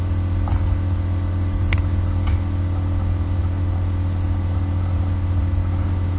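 Two sharp computer mouse clicks about two seconds apart, with a couple of fainter clicks, over a steady low electrical hum.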